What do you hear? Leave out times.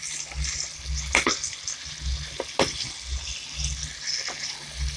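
A flour-dredged pork chop frying in shallow oil in a stainless steel pan, with a steady sizzle. Four sharp clicks cut through it.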